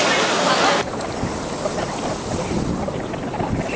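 Crowd chatter for about a second, then an abrupt cut to wind buffeting the microphone, an uneven low rumble over open water.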